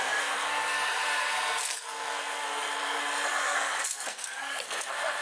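Dirt Devil Plus vacuum cleaner switched on, its motor whining up to speed within a fraction of a second and then running loud and steady, with its brush-roll belt jammed. The sound dips briefly about three and a half seconds in, followed by a few sharp clicks.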